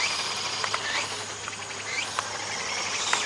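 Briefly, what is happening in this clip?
Toy-grade RC off-road buggy running on asphalt: a steady high hiss of its small electric motor and tyres that swells and fades several times, with scattered small clicks and rattles.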